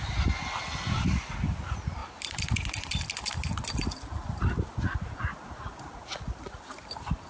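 Dogs romping in snow: irregular low thuds of steps and movement, with a patch of crisp crunching and crackling from about two to three and a half seconds in.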